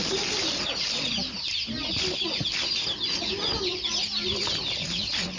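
Chickens: a dense, continuous chorus of chicks' short falling peeps, with lower hen clucking underneath.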